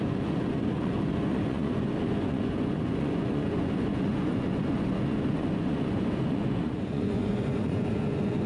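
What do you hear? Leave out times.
Pilatus Porter's engine and propeller running steadily in cruise flight, heard from inside the cabin as a loud, even drone with several held tones.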